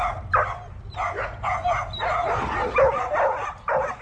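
A pack of dogs barking and yipping excitedly, their calls overlapping without a break.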